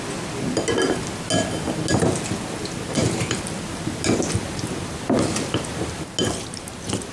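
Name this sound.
chopsticks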